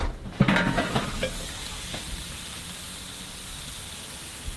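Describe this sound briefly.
Beef-and-pork burger patties sizzling on a hot grill grate, with short scrapes and metal clinks from a spatula as they are flipped and moved.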